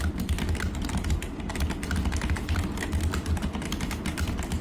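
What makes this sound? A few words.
mechanical keyboard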